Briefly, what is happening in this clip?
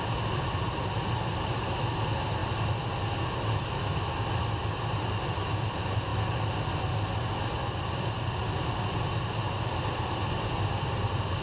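Steady rush of air and engine drone inside the cockpit of an SZD-51 Junior glider on aerotow, the tug plane's engine running ahead of it, unbroken throughout.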